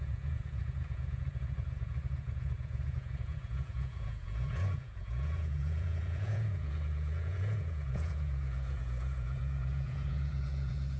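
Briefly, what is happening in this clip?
Rock buggy's engine running with a steady low rumble as it crawls over rocks.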